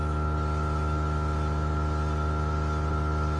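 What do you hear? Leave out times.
Electric drill turning a paddle mixer through aircrete slurry, together with the air compressor and pump driving the foam generator: a steady machine drone with a high whine, unchanging throughout.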